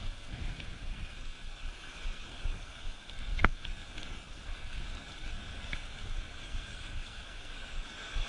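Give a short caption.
Wind buffeting the camera microphone over sea surf washing on rocks.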